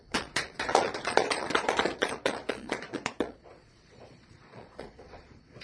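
A few people clapping their hands in quick, irregular claps for about three seconds, then trailing off to a few scattered claps.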